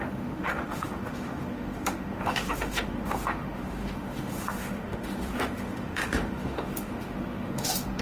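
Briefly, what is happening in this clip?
Loose sheets of punched diary paper being handled and shuffled on a desk.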